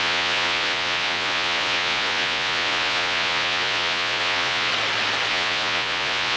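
Aircraft radio static on the headset audio: a loud steady hiss that starts abruptly and cuts off sharply just before a radio call comes through.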